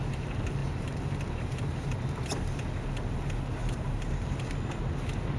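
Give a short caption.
Steady rumble of road and engine noise heard from inside a moving car.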